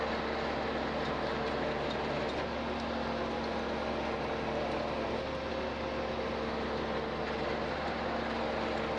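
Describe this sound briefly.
Truck engine running steadily at an even speed, a constant hum.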